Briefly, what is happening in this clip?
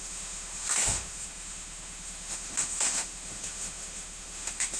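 Packages and camouflage fabric being handled in a truck bed: a couple of rustles.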